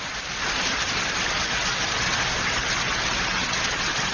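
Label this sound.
fountain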